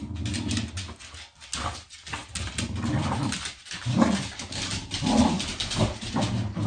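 Two corgis play-growling in low rumbles that rise and fall about once a second while tugging at a blanket-wrapped toy, with scratchy scuffling of paws and fabric on a hardwood floor.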